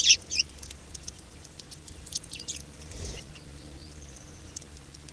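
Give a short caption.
Cassin's finches feeding on the ground, giving short, scattered high chirps, with fine clicks of seed being pecked.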